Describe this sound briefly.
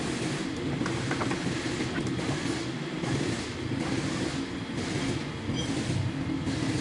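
A steady low mechanical rumble runs throughout, from a running machine or engine in the workshop.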